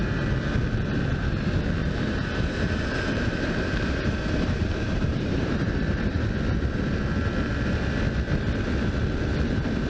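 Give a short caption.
Modenas Ninja 250's parallel-twin engine accelerating.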